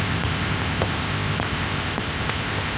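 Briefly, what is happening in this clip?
Steady electrical hum with hiss on an old film soundtrack.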